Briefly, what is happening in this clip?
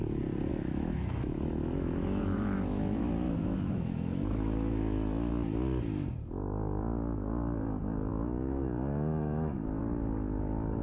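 Off-road motorcycle engine under load, revving up and down continuously as the rider rides the trail.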